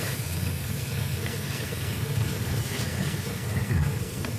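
Chopped, seasoned chicken breast sizzling steadily on a hot flat grill, over a low steady hum. There is a brief low thud about four seconds in.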